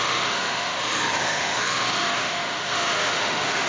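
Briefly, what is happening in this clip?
Electric dog clipper running with a faint, steady hum as its blade shaves through a pelt-matted coat.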